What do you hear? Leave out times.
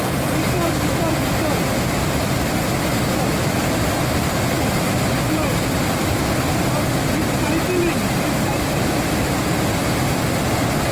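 River water pouring over a low, wide rocky cascade: a steady, unbroken rush of falling and churning water.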